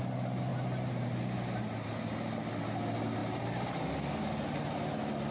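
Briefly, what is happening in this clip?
Mahindra 585 DI tractor's diesel engine running steadily under load as it pulls a trolley heaped with soil.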